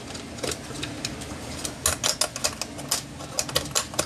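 Sharp plastic clicks and taps, an irregular run of about a dozen starting about two seconds in, as an electric fan's plastic base housing and its speed-switch assembly are handled.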